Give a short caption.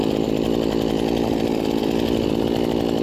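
Small petrol engine of a handheld brush cutter used for grass cutting.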